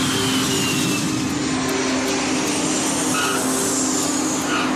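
Jet airliner flying past: a steady rush of engine noise with a faint high whine that slowly falls in pitch.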